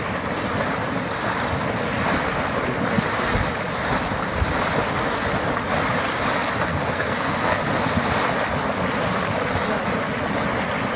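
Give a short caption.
Steaming grey mud pot giving a steady, noisy churn.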